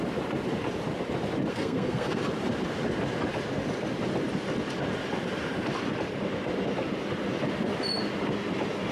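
Passenger coaches of a train rolling past close by, their wheels running over the rails in a steady clickety-clack.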